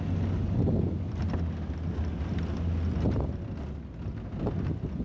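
Vehicle engine running with tyre and road noise on a dirt track, heard from inside the cabin; the engine hum eases somewhat about three seconds in.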